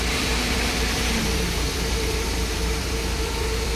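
Steady low rumble and hiss with a faint steady hum.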